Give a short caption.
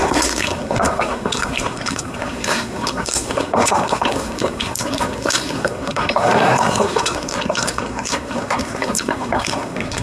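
Several people eating at a table: chewing and crunching food, with many short clicks of chopsticks and spoons against ceramic bowls and plates. A thin steady low hum runs underneath.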